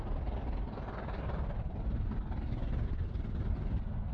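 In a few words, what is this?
train whistle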